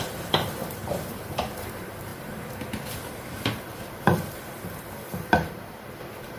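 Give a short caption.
Butter sizzling faintly in a nonstick frying pan, broken by about seven sharp ticks and light knocks as a bread sandwich is laid in and pressed with a wooden spatula.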